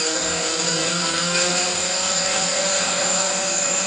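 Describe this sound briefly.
Tuned two-stroke scooter engine, typical of a big-bore Honda Dio.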